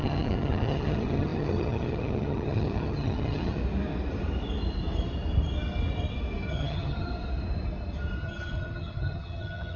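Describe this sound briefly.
New York City subway train running through an underground station: a steady deep rumble.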